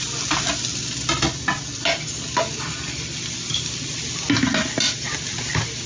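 A wooden spatula knocks and scrapes in a nonstick frying pan while a fish-and-chili mixture fries with a faint, steady sizzle. Near the end comes a louder cluster of knocks as the pan is taken by its handle and moved off the gas burner.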